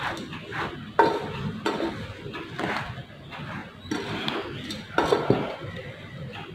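Metal spoon scraping and clinking against a stainless steel bowl as it stirs a dry mix of semolina, chopped onion and herbs: faint, irregular strokes with a few sharper clinks.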